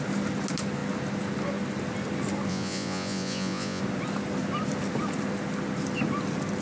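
Donkey munching dry tobacco stalks: faint crunching, with two sharp snaps about half a second in.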